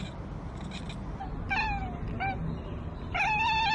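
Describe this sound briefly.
Domestic cats chattering and calling.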